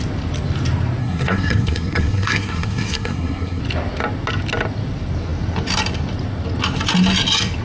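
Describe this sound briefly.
A plastic spatula stirring raw shrimp salad in a mortar: scattered short wet squishes and scrapes.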